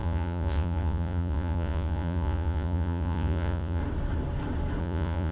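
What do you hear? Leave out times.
Museum tram running along its track.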